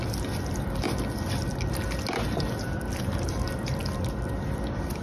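Hands rubbing and squishing raw pork shoulder coated in mustard and seasoning: faint wet squelching, with a few short clicks, the loudest about two seconds in.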